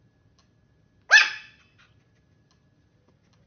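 A Pomeranian puppy gives one short, sharp, high-pitched bark about a second in.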